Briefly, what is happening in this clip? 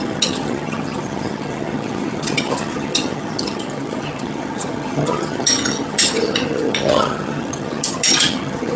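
Metal spoon clinking and tapping against a soup bowl now and then as soup is eaten, about a dozen sharp clicks at uneven intervals over a steady low hum.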